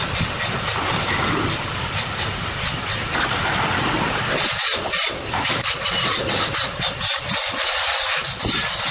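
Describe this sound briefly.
Straightedge and trowel scraping across wet cement mortar, levelling the bed on a step. It starts as a steady scrape.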